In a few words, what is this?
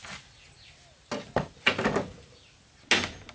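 hatchet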